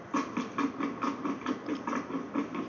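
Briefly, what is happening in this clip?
A step-dance routine played through a television speaker: a quick run of stomps and claps with voices.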